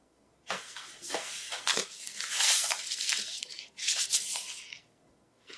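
Thin clear plastic disposable piping bag crinkling and rustling as it is handled and opened out, in a run of about four seconds, then two brief rustles near the end.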